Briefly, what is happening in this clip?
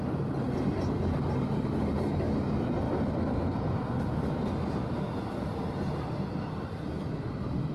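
Eastbound intermodal freight train rolling steadily past, its cars' steel wheels clicking and rumbling over the rail joints.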